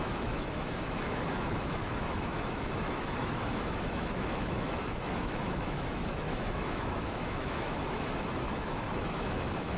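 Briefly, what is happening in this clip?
Steady rush of wind on the microphone and road noise while riding a 2000 W e-bike at speed, even in level throughout.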